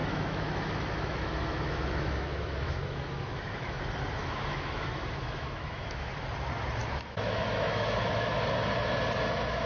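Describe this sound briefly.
Diesel engines of semi-trucks running steadily as the big rigs drive past one after another, with tyre and road noise.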